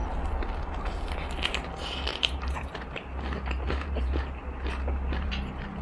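Close-up crunchy bites and chewing of crispy breaded fried chicken, a run of short sharp crackles, close to a clip-on microphone. A steady low hum runs underneath.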